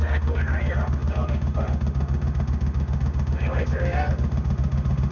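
2020 Indian Challenger's warm PowerPlus V-twin idling steadily through a Freedom 2-into-1 turn-out exhaust, on Stage 2 cams and a Stage 2 reflash.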